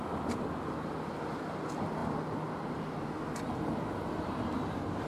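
Steady road-traffic noise, an even rumble and hiss without speech, with three faint short ticks spread through it.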